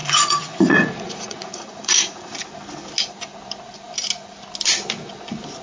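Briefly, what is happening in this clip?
Irregular sharp plastic clicks and taps from a Nokia 6300 mobile phone being handled.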